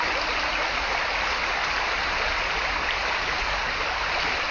Ammerhof, Tübingen, South-Germany - Ammer near Tübingen
small river (Ammer), some birds, falling nut.
14 September 2019, 16:06